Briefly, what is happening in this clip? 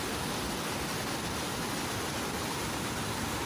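Waterfall and whitewater rapids rushing: a steady, loud wash of falling and churning water, with a few brief low rumbles.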